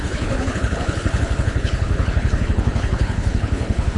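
A small motorcycle engine running close by: a fast, even low pulsing that grows louder about halfway through and eases a little near the end.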